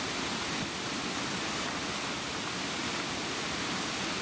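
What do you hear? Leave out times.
Waterfall rushing steadily, a wide curtain of water crashing onto rocks.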